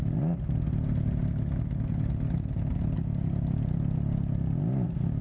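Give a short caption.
Motorcycle engine running steadily at riding speed. The note briefly dips and shifts pitch a few times.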